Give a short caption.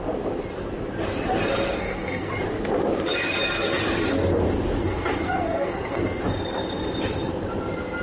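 Siliwangi passenger train running slowly through a tight S-curve, its wheels squealing against the rails in short high-pitched notes over a steady hum and rumble of the carriage.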